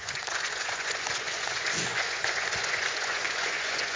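Congregation applauding, a steady patter of many hands clapping.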